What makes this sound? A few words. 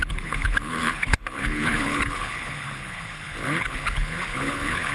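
motocross bike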